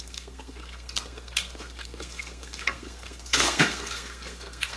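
A man eating with his hands, close-miked: scattered soft mouth clicks and finger-sucking smacks, with one louder, noisier sound about three and a half seconds in.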